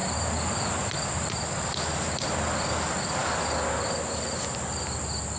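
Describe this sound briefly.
The back of a hatchet knocking stakes into the ground.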